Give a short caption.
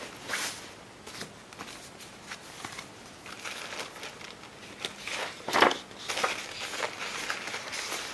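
A canvas tote bag and a thin plastic bag being handled and unpacked by hand, making irregular rustling and crinkling, with one sharp tap late on.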